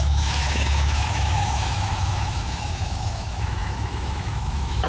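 Garden hose spray nozzle hissing steadily as water sprays onto a compost pile, soaking it down, over a low steady rumble.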